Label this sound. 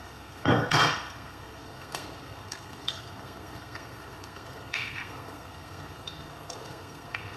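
frying pot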